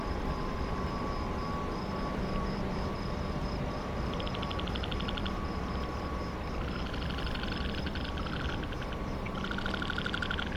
varanasi: by the ghats - ghat walk during black out
a night walk along the ghats during a black out - the frogs kept me company, some sadus by their fires and fire works... march 2008